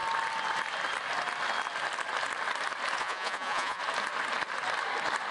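Large crowd applauding steadily, a dense even patter of many hands clapping.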